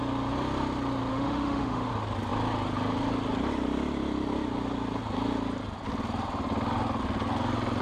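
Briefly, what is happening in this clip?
Husqvarna dirt bike engine running at fairly steady revs on a trail ride.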